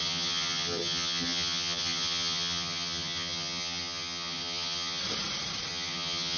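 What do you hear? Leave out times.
Sawmill machinery running with a steady, loud hiss, mostly high in pitch, and a few faint knocks.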